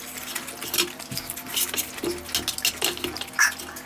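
Close-miked eating sounds: chewing and mouth smacks of fried kuey teow (flat rice noodles), with a plastic spoon clicking and scraping on a metal tray. A few clicks stand out, about a second in and near the end.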